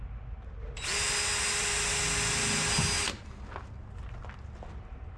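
DeWalt 20V cordless drill/driver running for about two seconds with a steady whine, driving a screw into a hull strip plank, then stopping abruptly.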